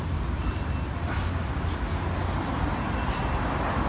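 Steady rumble of city street traffic, with a few short faint clicks.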